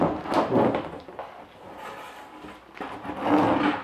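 Long flexible plastic toboggan base sheet being lifted, bent and flipped over, scraping and flapping against a plywood floor, in two rough bursts: one at the start and a louder one about three seconds in.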